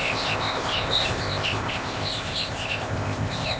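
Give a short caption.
Mercury outboard motor on a bass boat running at low speed with a steady low hum.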